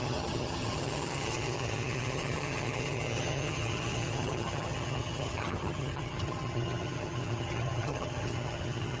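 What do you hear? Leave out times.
Diesel engines of a JCB 3DX backhoe loader and a Mahindra 475 DI tractor running steadily as the backhoe digs and loads soil.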